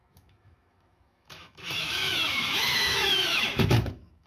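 Makita cordless drill driver driving a long screw into a timber stud. It starts about one and a half seconds in and runs for about two and a half seconds with a wavering whine, then stops suddenly. A few light clicks come before it and some knocks after.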